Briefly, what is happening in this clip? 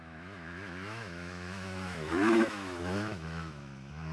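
An off-road engine passing by on the dirt track.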